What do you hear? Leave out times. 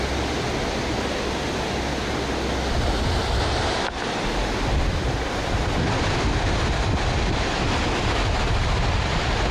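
Water rushing steadily over a low concrete weir, with wind buffeting the microphone as a rumble that comes and goes.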